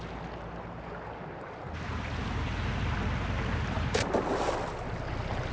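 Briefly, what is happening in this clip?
Fishing boat at sea: a steady low engine hum under the wash of water and wind. A few sudden louder noises break through.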